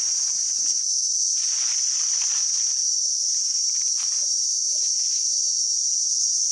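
Steady, high-pitched chorus of forest insects buzzing without a break, with irregular rustling underneath.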